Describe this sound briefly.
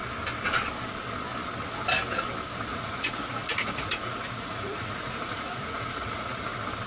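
A spatula stirring vegetables and chicken in a metal pan, scraping and clinking against the pan in irregular knocks over a steady low sizzle.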